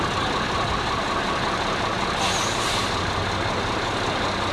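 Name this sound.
truck engine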